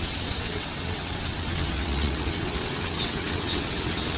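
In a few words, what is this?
static noise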